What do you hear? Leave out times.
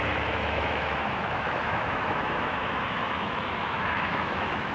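Embraer ERJ-145 regional jet's two rear-mounted Rolls-Royce AE 3007 turbofans at approach power as it passes low on final with gear down: a steady rushing jet drone.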